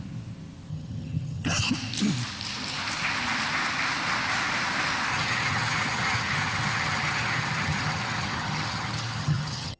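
A congregation applauding steadily for about seven seconds, cut off sharply near the end. It starts just after a loud knock about two seconds in.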